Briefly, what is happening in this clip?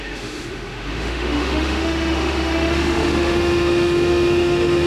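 Excavator's diesel engine running steadily, its pitch rising and falling as it works under hydraulic load, with a few sharp knocks from the machine working.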